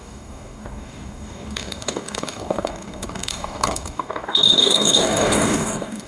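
Chopped white chocolate pieces tipped into a glass bowl, clattering against the glass and making it ring briefly, for about a second and a half. Before that, a few light clicks and scrapes as the pieces are gathered.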